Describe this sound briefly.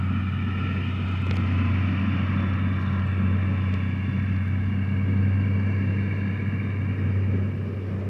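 International 756 tractor running steadily while cutting oats: a constant low engine hum with fainter higher whining tones over it.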